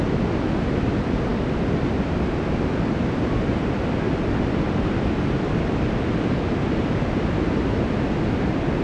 Soundscapes > Nature
Manzanita, 03/2025, waves from atop the dunes, beach ambiance
Waves from higher up, some beach goer ambiance, dog barking at me at 1:05
waves, passerby, dog, manzanita, wind, beach, oregon, water, field-recording, barking, ocean